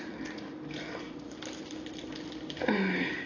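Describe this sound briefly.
Crispy fried-chicken breading crackling as a piece of KFC fried chicken is picked up off its paper liner and pulled apart by hand, in a run of close crackles and clicks.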